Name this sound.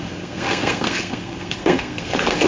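plastic bag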